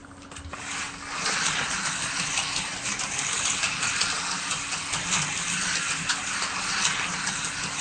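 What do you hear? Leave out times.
Slot car running around the track.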